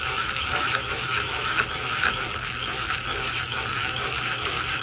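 Vintage hand-cranked eggbeater drill being turned steadily, its gears whirring with a faint regular click about twice a second, as a thin number 44 bit cuts slowly through aluminum angle under light pressure.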